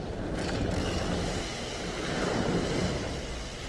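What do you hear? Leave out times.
Skateboard wheels rolling over pavement, the rolling noise building and fading.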